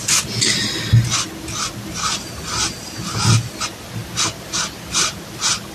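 Felt-tip marker scratching on paper in short back-and-forth colouring strokes, faint and regular, about three strokes a second.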